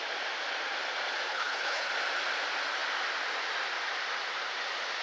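Freight train rolling past, a steady rushing noise of steel wheels on the rails.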